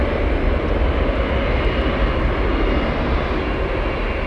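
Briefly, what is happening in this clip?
Jet airliner's engines passing close.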